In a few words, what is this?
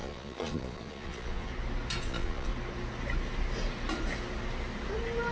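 cutlery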